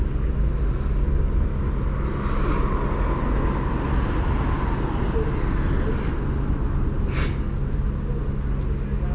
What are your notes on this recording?
Stereo Parabolic mic recording (Telinga into fostex FR2-LE). Binckhorst Mapping Project.